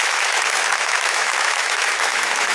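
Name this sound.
applause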